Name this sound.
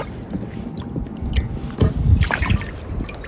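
pouring water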